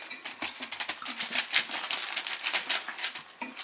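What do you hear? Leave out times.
A litter of young Weimaraner puppies scrabbling and playing: a busy patter of claws scratching and scuffling on bedding and newspaper, with paper rustling and brief puppy noises.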